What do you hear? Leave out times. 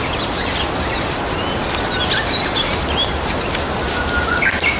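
Temperate forest ambience.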